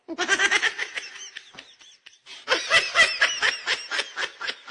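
Laughter in quick repeated bursts: one outburst begins just after the start, and a stronger, pulsing run of laughs follows from a little before the three-second mark.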